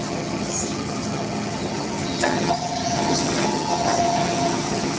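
MTR M-Train running, with a steady rumble of wheels and traction gear. About two and a half seconds in, a falling two-note chime plays twice.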